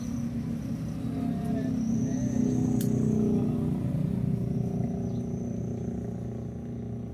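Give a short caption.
Road traffic.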